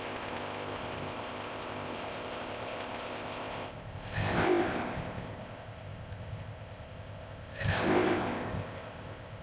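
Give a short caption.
Freshly restored 1976 Toyota FJ45 pickup's 2F inline-six petrol engine idling steadily.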